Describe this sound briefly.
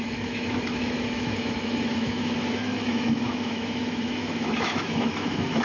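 Doosan 500 LC-V hydraulic excavator's diesel engine running steadily under working load, with occasional knocks and clatter of rock against the steel bucket as it digs.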